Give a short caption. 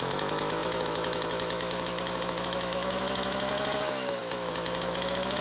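Mall 7 two-man chainsaw's two-stroke power head running on its first start after decades.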